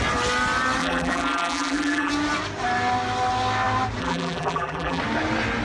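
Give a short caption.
Historic Formula One cars with Cosworth 3.0-litre V8 engines at racing speed.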